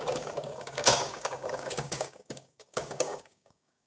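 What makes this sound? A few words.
die-cutting machine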